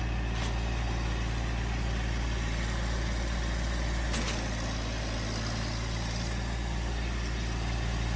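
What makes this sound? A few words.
tractor engine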